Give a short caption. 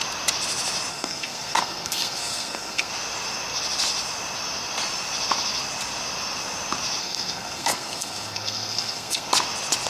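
Irregular sharp knocks of tennis balls being struck by racquets and bouncing on the court, some in quick pairs, over a steady high buzz of insects.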